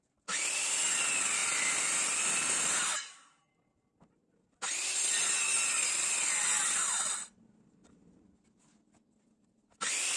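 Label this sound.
circular saw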